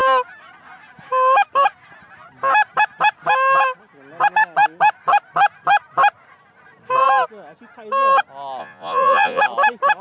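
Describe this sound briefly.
Canada goose honks.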